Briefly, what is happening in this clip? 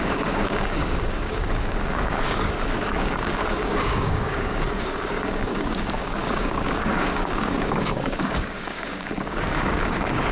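Commencal Meta TR mountain bike descending a bike-park trail: a steady rush of tyres on dirt, with frequent knocks and rattles from the bike over bumps.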